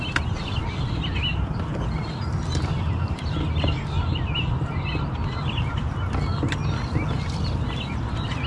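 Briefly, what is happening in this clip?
Birds chirping and calling in many short notes over a steady low rumble, with a few faint clicks.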